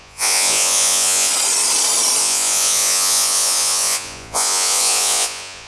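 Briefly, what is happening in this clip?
Compressed-air undercoating gun spraying rubber-based anti-gravel coating from a screw-on can.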